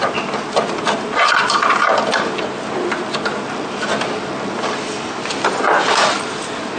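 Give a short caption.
Cable plugs being handled and pushed into the jacks on a TV's back panel: irregular plastic clicks, taps and scraping rubs, with several brief louder clusters.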